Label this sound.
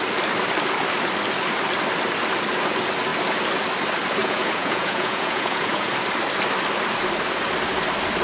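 water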